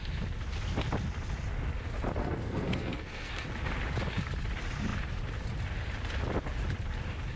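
Wind rumbling on a GoPro's microphone as a mountain bike rolls fast down a dirt singletrack, with scattered clicks and knocks from the bike over the trail.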